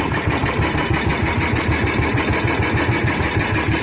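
Engine of a motorized outrigger fishing boat (banca) running steadily, with a fast, even low pulse.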